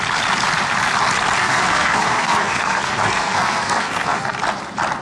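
Audience applauding, breaking out all at once and thinning to a few scattered claps near the end.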